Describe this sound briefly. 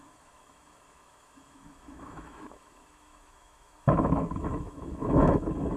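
Water noise picked up by an underwater camera.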